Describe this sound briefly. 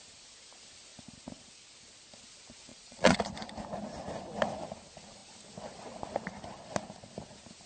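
Rod-and-reel handling: clicks and small knocks from a fishing reel and rod, with wind rumbling on the microphone.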